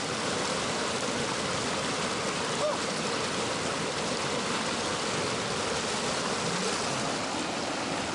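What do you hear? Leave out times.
Whitewater rushing and churning over rock in a river rapid.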